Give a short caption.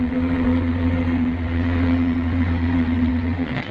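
Hydraulic excavator's diesel engine and hydraulics running, heard from inside the cab as the machine works.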